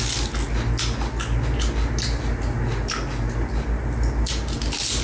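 Raw lettuce being chewed and torn by hand, giving irregular crisp crunches over a low steady hum.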